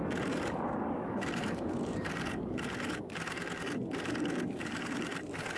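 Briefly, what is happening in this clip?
Lockheed Martin F-35 fighter jet's single engine passing low.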